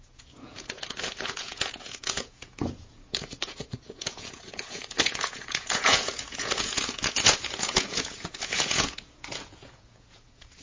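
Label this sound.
card pack wrapper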